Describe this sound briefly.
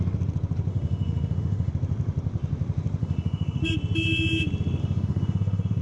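Motorcycle engine running under way, a rapid steady beat of exhaust pulses.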